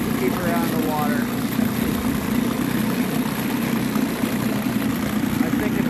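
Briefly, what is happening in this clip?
1957 West Bend 7.5 hp two-cylinder two-stroke outboard running steadily at low speed in a test tank, its propeller churning the water, just after its head gasket and broken head bolts were repaired.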